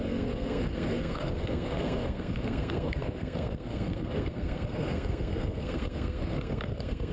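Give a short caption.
Dirt bike engine running under way off-road, the revs rising and falling with the throttle, over heavy wind noise on the microphone.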